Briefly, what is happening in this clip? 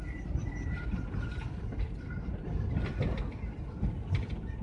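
Inside the cab of a GAZelle van driving on the highway: a steady low rumble of engine and road noise, with faint whines and a few light knocks and rattles.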